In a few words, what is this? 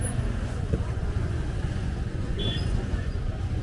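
motorcycle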